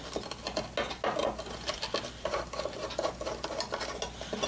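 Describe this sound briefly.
Scattered clinks, taps and short scrapes of a steel spoke shave blade being handled and set down on a sandpaper-covered flat board.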